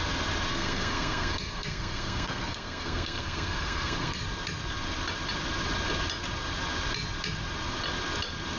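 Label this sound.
hand tool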